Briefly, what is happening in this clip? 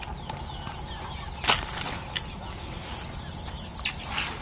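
Hoe blade chopping into soil and broccoli stalks.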